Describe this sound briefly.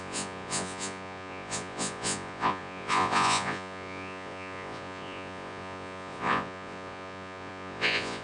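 Scattered small clicks and taps of a soldering iron, wire and tools being handled on a workbench during soldering on a circuit board.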